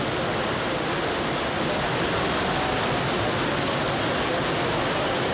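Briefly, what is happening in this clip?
Water rushing steadily out of a concrete outlet and down an earth channel as inflow into a reservoir, a loud, unbroken rush. A crowd's voices are faintly audible under it.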